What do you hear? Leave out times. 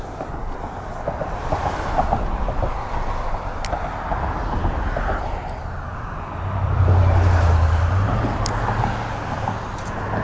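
Road traffic, trucks among it, passing on the bridge close behind: vehicles going by one after another, each swelling and fading.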